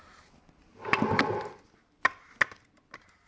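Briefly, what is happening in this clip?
Sharp clicks and knocks from the metal linkage of a Textima industrial sewing machine's foot lifter latch being worked by hand.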